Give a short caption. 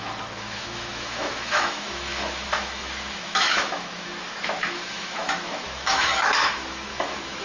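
Noodles and vegetables being tossed in an aluminium kadai with a perforated steel skimmer: irregular scrapes and clinks of the spoon against the pan, over a faint steady sizzle of low-flame stir-frying.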